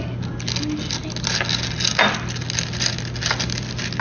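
Handling noise: close rustling and scattered light clicks, with one sharp click about two seconds in, over a steady low hum.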